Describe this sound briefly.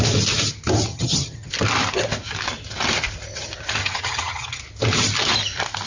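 A crumpled sheet crinkling and rustling in short, irregular bursts as it is dabbed and pressed onto wet spray paint, lifting paint off to leave a crinkled texture.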